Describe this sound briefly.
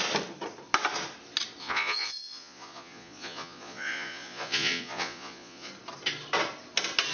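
Irregular clicking, clacking and scraping of plastic and metal car parts being handled by hand: clips and wiring connectors being worked loose from a BMW E36's radiator support.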